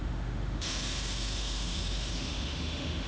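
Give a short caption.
South Western Railway Class 458 electric multiple unit standing at the platform, its equipment humming steadily.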